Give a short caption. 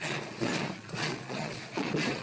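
A puppy panting during rough play, mixed with irregular scuffs and pats on the bedding.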